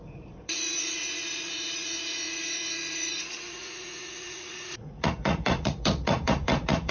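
A Dremel-type rotary tool runs at a steady pitch for about four seconds, stepping up slightly partway through. Then a small hammer taps rapidly on metal, about five light taps a second, peening the new blade pins of a pocket knife set on a bench vise anvil.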